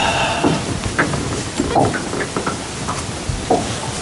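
A few faint, irregular knocks and taps: a freshly landed golden perch flapping in the landing net on the boat's floor while it is handled.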